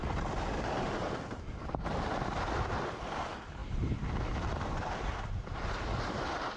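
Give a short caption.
Skis hissing over snow with wind buffeting the camera microphone during a ski run.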